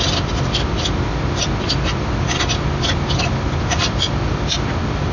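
Metal parts of a compass plane clicking and tapping as they are handled and fitted together by hand: a run of irregular light clicks, the sharpest near the end.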